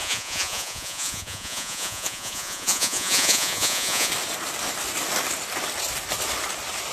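Dry fallen leaves rustling and crunching as young Jindo dogs tussle and trample through the leaf litter, with a dense patch of crackling about three seconds in.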